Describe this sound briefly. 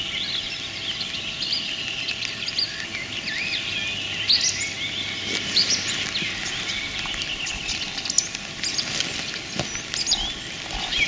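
Several songbirds chirping and singing at once.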